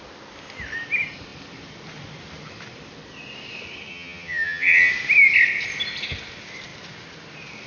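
Bird calls over a steady outdoor background hiss: a short chirp about a second in, then a louder run of gliding, chirping whistles around the middle.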